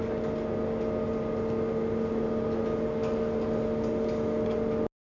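Steady mechanical hum of an icebreaker's machinery on deck: a drone of several unchanging tones over a low rumble, with a few faint clicks. It cuts off suddenly about five seconds in.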